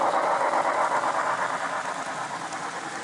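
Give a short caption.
HO-scale model train running on its track, with wheels and motor making a steady rattling hiss.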